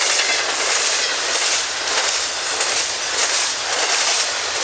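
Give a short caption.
Intermodal freight cars rolling past at speed.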